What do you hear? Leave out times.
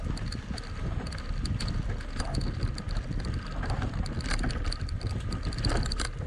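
Mountain bike ridden at race pace on a dirt trail: wind buffeting the microphone with a steady low rumble, and frequent short knocks and rattles from the bike jolting over bumps.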